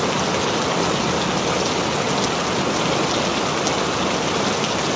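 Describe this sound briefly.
Steady rain falling: an even hiss with many fine drop ticks, unchanging throughout.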